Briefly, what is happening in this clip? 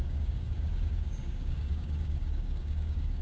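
1969 Reliant Regal three-wheeler's four-cylinder engine running on the move, heard from inside the cabin with road noise.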